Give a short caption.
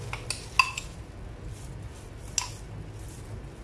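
Plastic-gloved hands rubbing and massaging marinade into a rack of pork ribs on a foil-lined tray.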